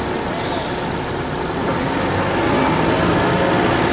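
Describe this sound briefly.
Steady outdoor street ambience with vehicle traffic noise running through it.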